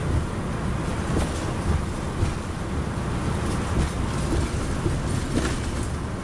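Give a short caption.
Cabin noise of a 2010 NABI 40-SFW transit bus under way at road speed, heard from a seat near the rear: the Cummins ISL9 diesel and the tyres give a steady low rumble, with a faint whine over it. Short sharp rattles come and go through it.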